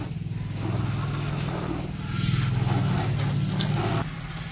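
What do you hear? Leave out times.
A stream of water from a garden hose splashes and patters over a motorcycle's fuel tank, seat and side panels as the bike is rinsed with plain water.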